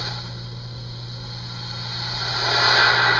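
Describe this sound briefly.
A steady low hum runs under several soft, breathy swishes that swell and fade.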